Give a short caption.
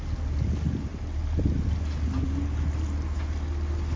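Steady low drone of a lake passenger ship's engine as the ship comes alongside a landing pier.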